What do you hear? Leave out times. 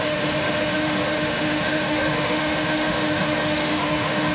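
Aérospatiale Gazelle helicopter's turboshaft engine running on the ground during start-up, with the rotor turning: a steady high whine over a steady hum and a rushing noise.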